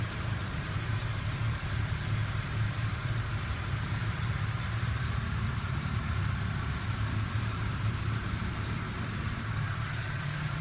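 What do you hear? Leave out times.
Water from a Mark VII SoftLine Dynamic touchless car wash spraying and sheeting over a car, heard from inside the cabin.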